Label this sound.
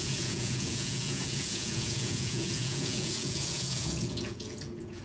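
water tap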